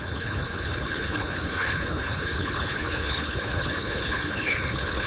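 Steady background of insects chirring, with a high continuous trill and a low rumble, in a pause between spoken phrases.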